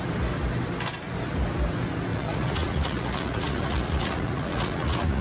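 Workshop machinery running with a steady low hum. From about halfway through, a regular clicking comes in at about three clicks a second.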